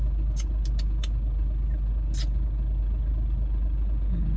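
Steady road and engine rumble of a moving car heard from inside the cabin, with a few short clicks in the first half.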